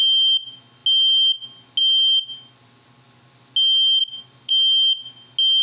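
Kidde 0915 smoke alarm sounding its alarm under test: loud, high-pitched beeps in the temporal-3 pattern, three beeps about a second apart, a pause, then three more.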